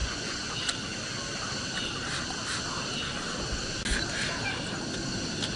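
Steady insect chorus, a high even chirring. Scattered sharp clicks from chopsticks against a ceramic rice bowl and eating sounds run over it.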